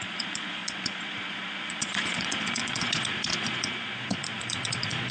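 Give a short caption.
Typing on a computer keyboard: quiet key clicks in irregular runs with short pauses, over a faint steady hiss.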